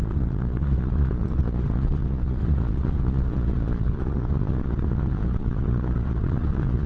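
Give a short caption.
Motorcycle riding at speed: a Kawasaki Versys 650 parallel-twin running steadily under loud wind buffeting on the helmet microphone.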